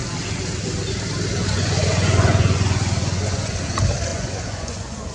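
A motor vehicle passing by: engine rumble and road noise swell to a peak about halfway through and fade away again, with people's voices in the background.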